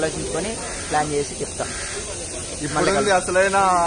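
Men talking in short phrases, growing louder near the end, over a steady background hiss.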